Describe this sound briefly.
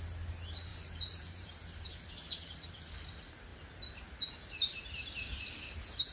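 Several small songbirds singing together, with quick high chirping phrases overlapping and short rapid trills repeating now and then.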